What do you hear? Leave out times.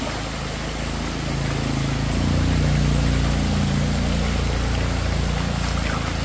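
Steady rush of flowing stream water.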